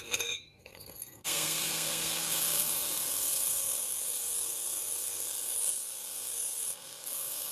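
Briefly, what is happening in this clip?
A few clicks and knocks.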